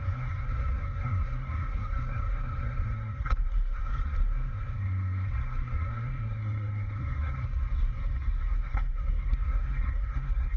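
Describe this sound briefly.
Honda VFR800 V-Tec's V4 engine running steadily under heavy low wind rumble on the bike-mounted microphone.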